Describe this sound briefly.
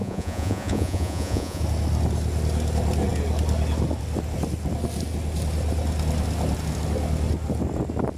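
A fishing boat's motor running steadily with an even low hum.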